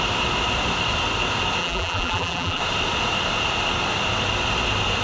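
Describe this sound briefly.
Steady outdoor rumble and hiss, strongest in the low end, with a faint steady high whine over it.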